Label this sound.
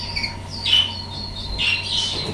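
songbird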